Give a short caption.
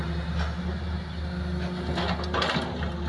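Hitachi hydraulic excavator's diesel engine running steadily as it digs earth and loads a dump truck.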